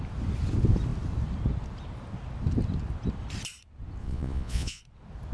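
Wind rumbling on the microphone, with two short sharp hisses near the end: a hydraulic tree-injection gun squirting its measured dose out through the four-point needle tip when the trigger is pulled.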